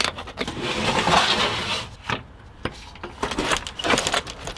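The engine cover inside a military HMMWV's cab being unlatched and pulled free. Sharp metal clicks and knocks are followed by a scraping rustle about one to two seconds in, with more knocks and rattles near the end.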